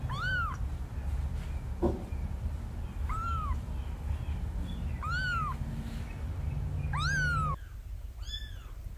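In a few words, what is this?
kitten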